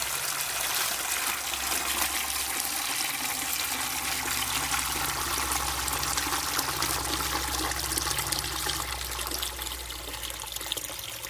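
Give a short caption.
Water gushing from a drain hose into a bucket as an Oliver 770's hydraulic tank is flushed out with clean water.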